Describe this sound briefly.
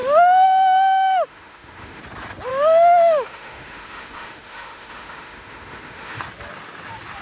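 Young voices calling out in long rising-and-falling shouts, several times, over a steady hiss of skis and a snowboard sliding on packed snow.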